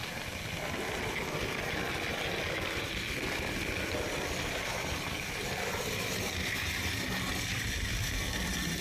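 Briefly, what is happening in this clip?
A model railway train running along its track, heard from a camera riding on the train: a steady rumble of wheels and motor with fast clicking over rail joints and points.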